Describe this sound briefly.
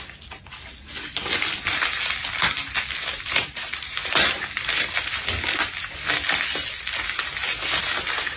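Packaging being crinkled and torn open by hand, a package that is hard to get open.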